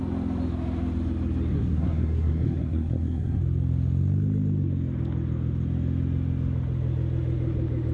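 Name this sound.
car engine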